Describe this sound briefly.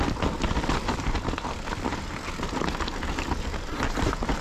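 Mountain bike descending a rocky forest trail: tyres rolling and crunching over loose stones, the bike rattling over the bumps, with heavy wind rumble on the microphone.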